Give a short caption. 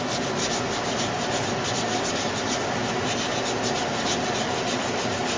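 Hand-held bow sander, a sanding strip stretched in a bow-shaped frame, rubbed rapidly back and forth over a small piece of wood to clean up a rounded inside corner.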